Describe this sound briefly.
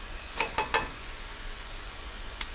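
Sliced mushrooms sizzling and frying in butter in a skillet while being stirred, a steady hiss throughout.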